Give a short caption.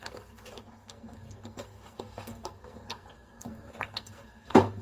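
Wooden spatula working paneer cubes off a steel plate into a pan of thick spinach purée and stirring them in: irregular clicks, scrapes and knocks of wood and metal on the steel pan.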